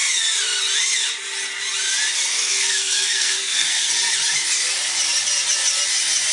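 Small electric motors and gears of radio-controlled construction models whining. The high pitch wavers up and down with the throttle over a steadier lower hum.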